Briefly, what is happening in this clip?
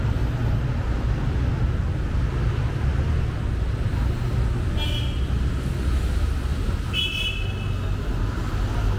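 Steady low rumble of street traffic.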